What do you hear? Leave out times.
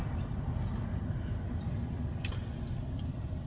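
Steady low rumble of background noise inside a parked car's cabin.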